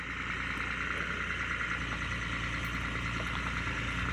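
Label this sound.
truck engine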